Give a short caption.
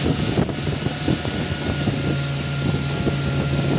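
Small fishing boat's engine running steadily at speed, with wind buffeting the microphone.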